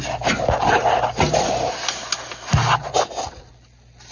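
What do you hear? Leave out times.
Rustling and rubbing as hands pull a piece of bag wrapping, twisted up tight, off a furnace blower wheel's shaft, with a few sharp knocks. This wrapping is the cause of the blower's scrubbing noise.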